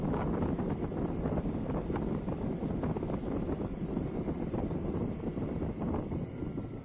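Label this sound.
vehicle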